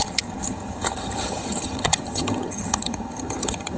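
A few light clicks and knocks over quiet room tone: handling noises as a person settles in front of the camera. The clicks come in the first half-second and again about two seconds in.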